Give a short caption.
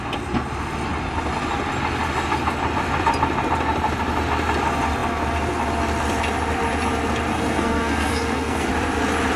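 Heavy earthmoving machinery, bulldozer and dump-truck diesel engines, running steadily, with scattered metallic clanks.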